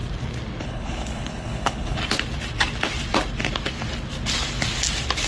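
Scissors cutting into a bubble-wrap package. About one and a half seconds in come a handful of sharp snips and plastic clicks, and near the end the plastic crinkles and rustles as it is handled.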